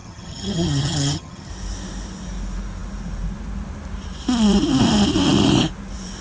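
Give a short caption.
Weimaraner puppy snoring in its sleep.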